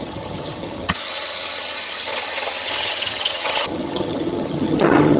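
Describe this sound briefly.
Cordless drill spinning a mixing paddle in a cup of thinned primer.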